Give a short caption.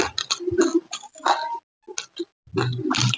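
Close-miked biting and chewing of crumbly white chalk-like lumps.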